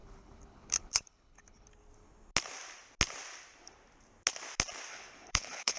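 Pistol-caliber carbine fired in quick pairs of shots at targets, each shot a sharp crack trailed by a short echo. The pairs come about a third to half a second apart, with the loudest shots from about two and a half seconds in.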